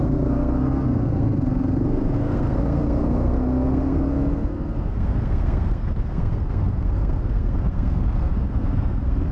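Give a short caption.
Motorcycle engine running under way, heard from on the bike with wind noise.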